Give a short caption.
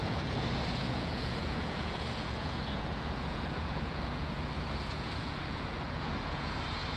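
Heavy diesel engines of an excavator and trucks running steadily, their low tones shifting as they work.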